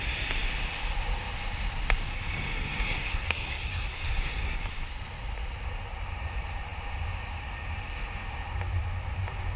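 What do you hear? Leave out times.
Wind rushing over an action camera's microphone in flight under a tandem paraglider.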